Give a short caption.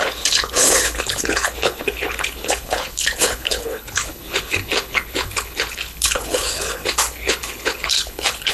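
Close-miked eating of bulgogi hot pot with glass noodles, kimchi and rice: wet chewing and smacking with many small clicks, and several louder slurps spread through.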